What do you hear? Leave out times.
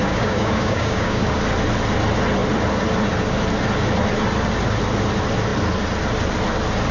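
Rescue helicopter hovering close overhead during a hoist: loud, steady rotor and turbine noise that does not let up.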